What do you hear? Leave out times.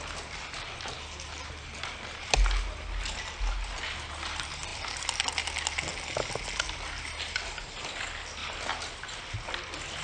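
Backgammon checkers and dice being handled on a wooden board: scattered light clicks.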